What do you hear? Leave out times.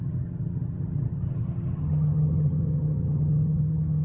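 Built Mitsubishi Lancer Evolution VIII's turbocharged 2.0-litre four-cylinder heard from inside the cabin while driving.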